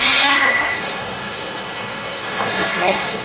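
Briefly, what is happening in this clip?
A person imitating a goat's bleat.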